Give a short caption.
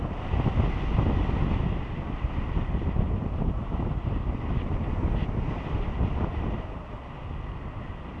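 Airflow buffeting the microphone of a camera worn by a paraglider pilot in flight, rising and falling.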